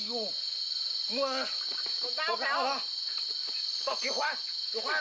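Steady, high-pitched insect drone, with short pitched vocal calls breaking in about once a second.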